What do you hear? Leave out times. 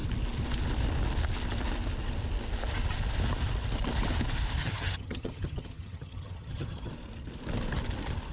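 Wind buffeting a ride-mounted camera's microphone at speed.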